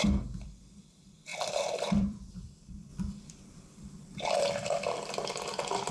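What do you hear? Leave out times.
Cherry hard cider pouring from a stainless keg beer tap into a glass in three hissing, foamy spurts, each ending in a low knock.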